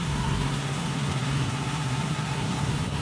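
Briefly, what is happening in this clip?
LT46 riding lawn mower engine idling steadily.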